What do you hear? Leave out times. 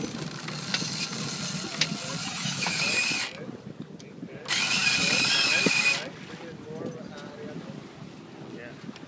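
Sailboat sheet winch being cranked with a winch handle, its pawls ratcheting in a rapid run of clicks as the sheet is trimmed in for a close reach.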